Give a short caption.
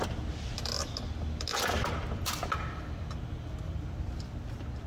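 Scattered clicks, taps and knocks of a lithium battery bank being handled, as the cells with their threaded terminal studs are shifted and fitted against a steel end bar by hand.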